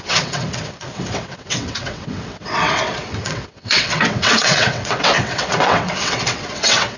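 Copper wires and a hand tool being worked inside a metal breaker panel: irregular light clicks, taps and scraping against the steel enclosure, with a sharp click just after three and a half seconds in.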